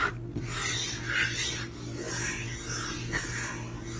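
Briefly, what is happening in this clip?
Wooden spoon scraping across the bottom of a nonstick frying pan while stirring a butter-and-flour roux.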